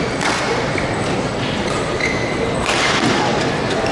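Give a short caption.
Badminton racket strikes on a shuttlecock during a rally: a few sharp cracks.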